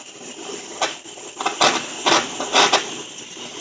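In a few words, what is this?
torch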